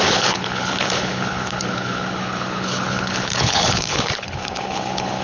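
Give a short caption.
Crackling, rustling handling noise from a phone being held and moved, with fingers rubbing over the microphone. It comes in two bunches.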